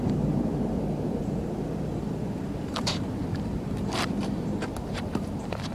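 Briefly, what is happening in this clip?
Steady low outdoor background rumble, with a few brief sharp clicks or puffs.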